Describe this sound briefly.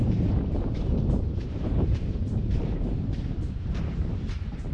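Wind buffeting the microphone with a heavy, steady low rumble, over a series of short crunching steps in dry sand as the camera-holder walks.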